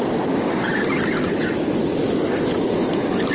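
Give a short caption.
Steady rush of ocean surf breaking on a beach, mixed with wind buffeting the microphone.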